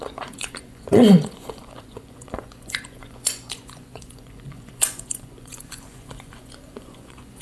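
Close-miked eating sounds of a person tasting a saucy crawfish boil: soft chewing with sharp lip smacks and sucking clicks, a few louder ones about three, four and a half, and seven seconds in. About a second in comes one short, loud vocal 'mmm'-like exclamation that falls in pitch.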